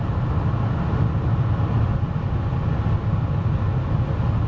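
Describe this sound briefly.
Steady low rumble inside the cabin of a Fiat Stilo 1.9 JTD diesel car at motorway speed: engine, tyre and wind noise blended.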